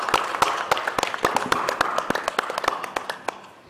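An audience applauding, a dense patter of many hands clapping that thins out and stops about three and a half seconds in.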